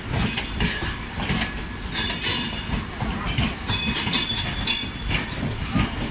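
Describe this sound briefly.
Passenger train running slowly over points and rail joints, its wheels clattering unevenly over a steady rumble, heard close up from an open coach window.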